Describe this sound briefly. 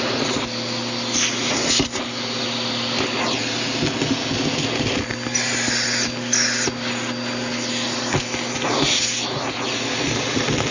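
Vacuum cleaner running, its attachment sucking up thick dirt and grit from carpet: a steady motor hum with constant crackling and rattling as debris is drawn in.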